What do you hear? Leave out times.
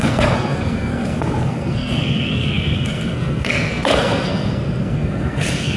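A handful of sharp slaps and thuds from bare feet and a single practice weapon on foam floor mats during a martial-arts form.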